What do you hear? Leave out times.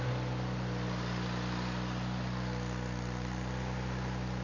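Miller Bobcat 250 engine-driven welder's engine running steadily.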